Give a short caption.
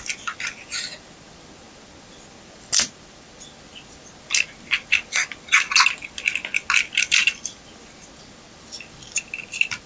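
Plastic clicks, snaps and light scraping from a Transformers Legacy United Voyager Class Motormaster action figure being transformed by hand, its parts folded and pushed into place. The sounds come in scattered groups of quick clicks.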